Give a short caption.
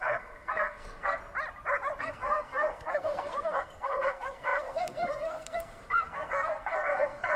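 Hunting dogs on a wild boar hunt barking and yelping in a fast, almost unbroken run.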